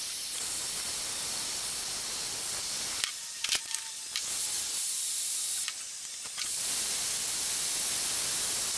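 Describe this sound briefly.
Handheld gas torch hissing steadily as its blue flame heats a copper pipe joint for soldering.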